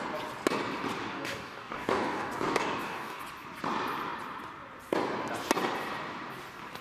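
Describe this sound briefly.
Tennis ball being hit back and forth in a rally.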